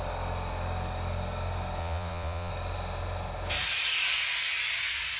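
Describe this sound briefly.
A steady low hum with a few held tones.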